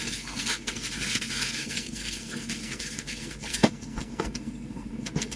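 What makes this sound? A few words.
hands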